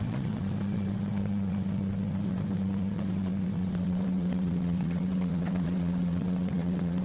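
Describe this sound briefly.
Airboat's engine and air propeller running at speed: a loud, steady drone with a strong low hum.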